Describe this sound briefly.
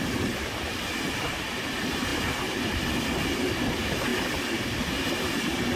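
Freight train of empty flat wagons passing through, a steady rumble and clatter of steel wheels on the rails.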